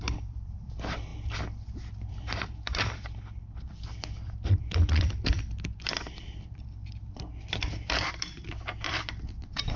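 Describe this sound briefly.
Threaded metal barrel nut of a .22 LR semi-auto rifle being unscrewed by hand: irregular small clicks and scrapes of metal on metal and of fingers on the parts, over a low steady hum.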